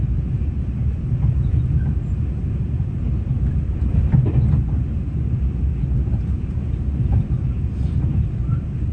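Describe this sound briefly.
Steady low rumble of a vehicle running, with scattered light clicks.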